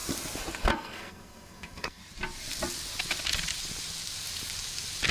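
Sausages sizzling on a hot grill grate, with two sharp knocks, one about half a second in and one near the end.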